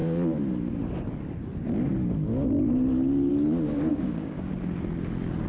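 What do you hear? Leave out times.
Kawasaki KX450F four-stroke single-cylinder motocross engine under hard riding.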